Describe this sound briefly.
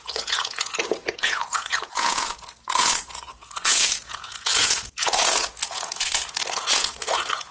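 Close-miked crunching and chewing of a grilled jjondeugi, a chewy Korean starch-stick snack: a steady, irregular run of crisp crunches with chewing between them.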